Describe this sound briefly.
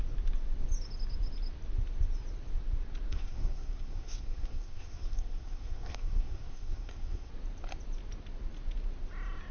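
Wind buffeting the microphone with a low, gusting rumble while small birds give many short, high chirps throughout.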